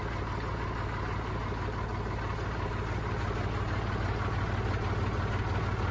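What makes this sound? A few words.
tractor engine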